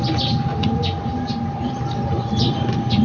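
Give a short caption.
Small birds chirping in short repeated calls.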